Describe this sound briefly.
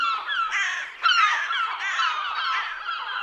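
A large flock of birds calling all at once.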